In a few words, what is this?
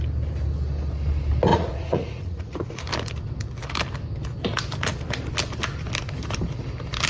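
plastic bag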